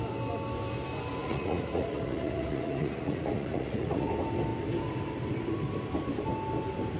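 KRL Commuter Line electric train pulling into the platform, its carriages passing close by. It makes a steady low rumble with wheels clacking over the rail joints, a sharp clack about one and a half seconds in, and steady whining tones over the top.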